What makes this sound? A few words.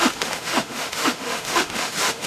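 saw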